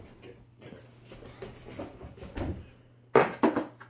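Kitchen handling noise: a faint sliding and rattling, then a few loud, sharp clatters of dishes about three seconds in.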